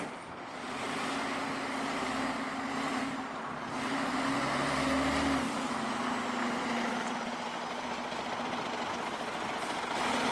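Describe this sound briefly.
Volvo FL10 fire engine's diesel engine revving in repeated surges while the aerial ladder platform manoeuvres.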